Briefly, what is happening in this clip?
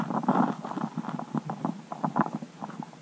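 Muffled underwater sound picked up by a submerged camera beneath the ice.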